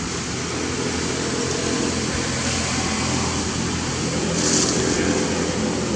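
Steady outdoor background noise with a low hum under it, and a brief hiss about four and a half seconds in.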